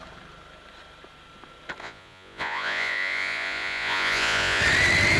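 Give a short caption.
XTM XT2E electric RC buggy pulling away on asphalt.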